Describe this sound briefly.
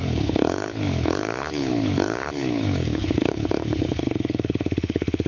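Aprilia SX 125's single-cylinder four-stroke engine through a G.P.R. Furore carbon exhaust with the dB-killer baffle removed, unmuffled.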